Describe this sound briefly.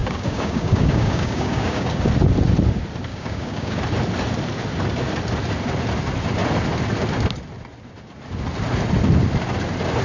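Hail storm.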